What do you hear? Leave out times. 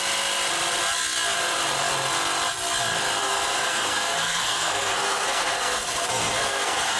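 Corded jigsaw cutting a round hole through the thin steel of an ammo can lid, a loud harsh buzz.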